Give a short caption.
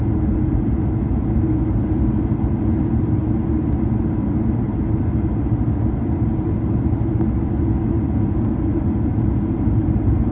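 Inside the cabin of an Airbus A220-300 taxiing onto the runway.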